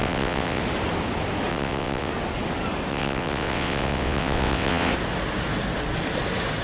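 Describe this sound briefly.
Steady outdoor noise of wind and the sea, with wind on the microphone.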